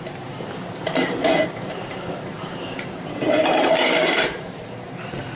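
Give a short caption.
Kitchen tap running into a stainless steel sink while cookware is rinsed under it.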